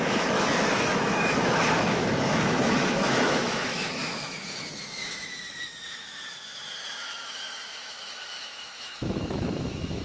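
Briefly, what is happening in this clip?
F-35B jet engine and lift fan running loud in short-takeoff/vertical-landing mode, with a high whine over the jet noise.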